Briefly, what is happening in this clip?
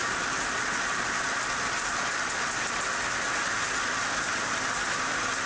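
Homemade Van de Graaff generator running, its motor-driven belt giving a steady whir.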